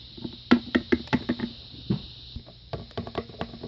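Light taps and knocks of a small plastic toy figure being hopped along a tabletop: a quick run of taps about a second in, then a few more scattered taps in the second half.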